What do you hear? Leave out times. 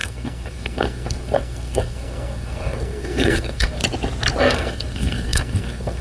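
Close-miked, quiet chewing and wet mouth sounds of a person eating spoonfuls of rice in broth.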